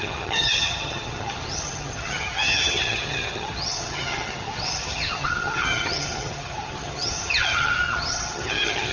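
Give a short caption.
A busy run of short, high-pitched animal calls from birds or macaques in the forest, one after another. Each call slides downward in pitch, and a faint steady drone runs underneath.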